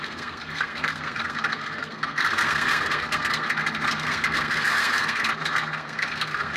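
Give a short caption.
Inside the stripped cabin of a Suzuki Swift 1600 N2 rally car at speed: the engine runs under a loud wash of road and gravel noise, with constant clattering and rattling.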